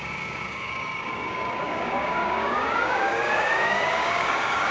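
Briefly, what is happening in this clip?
Longem LG2080DS gear-head engine lathe starting: its 10 hp motor comes on suddenly with a quick rising whine.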